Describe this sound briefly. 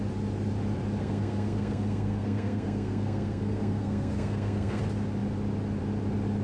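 Alexander Dennis Enviro 200 bus, with its 6.7-litre diesel engine, heard from inside the passenger saloon while on the move.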